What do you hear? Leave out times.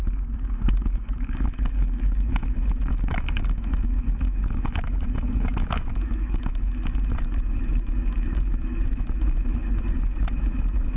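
Wind buffeting a body-mounted action camera while riding a mountain bike fast over a dirt trail, with the bike rattling over bumps.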